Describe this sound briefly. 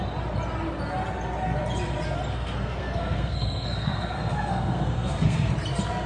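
Basketball game on a hardwood court: a ball bouncing repeatedly as it is dribbled, with players' running steps and voices calling out in the background of a large, echoing gym.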